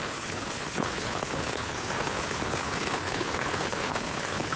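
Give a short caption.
Gentle rain falling in a forest, a steady even hiss with a few louder drop ticks here and there.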